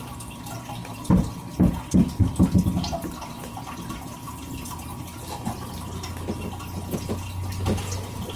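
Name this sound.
thumps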